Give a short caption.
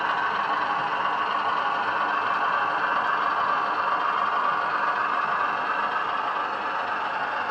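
Bachmann 00 gauge Cravens class 105 DMU model running on the layout: a steady whir and rattle of wheels on model track, mixed with the sound decoder's diesel engine note.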